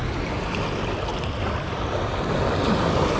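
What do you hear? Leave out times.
Shallow seawater washing and lapping over reef rocks and against a concrete wall at low tide, with wind buffeting the microphone.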